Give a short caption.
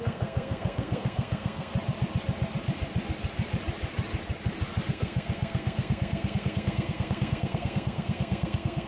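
Boat engine running steadily at a constant speed with a rapid, even chug.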